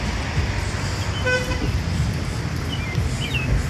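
Outdoor street background with a steady low rumble, a single short horn toot about one and a half seconds in, and a few faint high chirps near the end.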